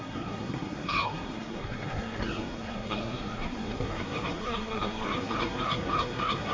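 Surf washing on the shore with a gull calling over it: a single yelp about half a second in, then from about halfway an even run of short yelps, about three a second.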